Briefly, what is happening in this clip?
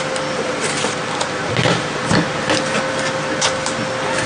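Plastic top-loader card holders handled and set down on a table: a scattering of sharp clicks and taps.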